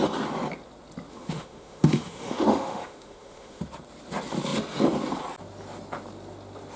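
Wooden spoon stirring olive oil into flour in a mixing bowl: a few soft scraping strokes, growing fainter over the last couple of seconds.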